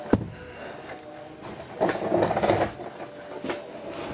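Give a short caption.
Homemade wooden engine hoist on wheelbarrow wheels being pushed and rolled over wooden boards.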